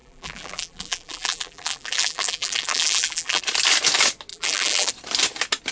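Foil wrapper of a 2022 Score Football trading card pack crinkling as it is torn open by hand. The crackling is loudest from about two and a half to four and a half seconds in.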